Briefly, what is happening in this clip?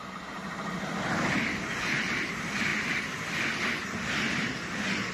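ČD Interpanter class 660 electric multiple unit passing at speed. Its noise builds as it approaches.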